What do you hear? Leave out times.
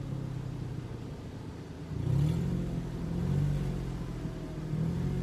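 Ford Mustang engine idling and being revved from the driver's seat.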